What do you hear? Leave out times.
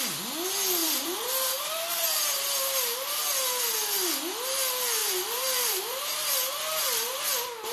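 Angle grinder with a 24-grit flap disc grinding the notched end of a steel roll-cage tube, its motor pitch dipping and recovering again and again as it is pressed into the metal and let off.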